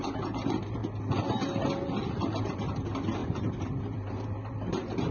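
Hyundai R80 excavator's diesel engine running with a steady low hum while its SSI SB43 hydraulic breaker is worked on rock; a quick run of sharp hammer blows from the breaker comes near the end.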